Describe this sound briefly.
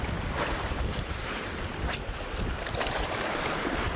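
Wind buffeting the microphone in a steady loud rumble, over waves washing against the shore.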